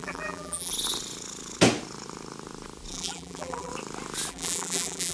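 A cat purring in a low, steady rumble, with a single sharp click about one and a half seconds in.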